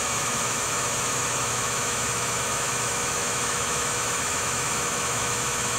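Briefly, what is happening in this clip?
Steady hiss with a faint electrical hum and no other sound: the noise floor of a silent home-movie transfer.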